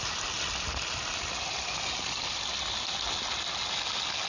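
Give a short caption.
Carpet-cleaning extractor running with a steady rushing hiss of water and air being drawn through its hose and wand.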